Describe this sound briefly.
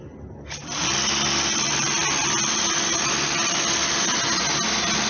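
Kärcher high-pressure washer running steadily: a motor hum under the hiss of the water jet blasting a textured wall.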